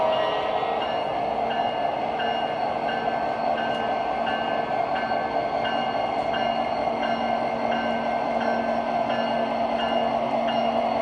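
O gauge model coal hoppers rolling slowly along three-rail track: a steady rolling rumble with a constant hum, and a short high tone repeating about every two-thirds of a second.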